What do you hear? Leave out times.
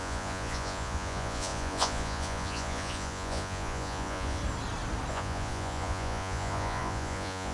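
Hands cleaning squid in a metal basin of water: faint wet handling with a few light clicks.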